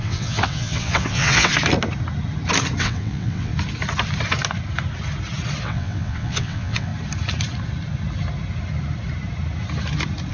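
Spiral-notebook paper pages rustling and crinkling in short bursts as they are turned and handled, loudest about one and a half seconds in, over a steady low hum.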